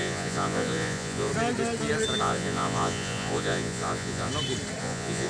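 A man speaking, with a steady low rumble of street traffic behind.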